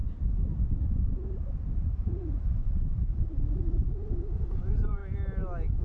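Wind buffeting the microphone, a steady low rumble, with a voice heard briefly near the end.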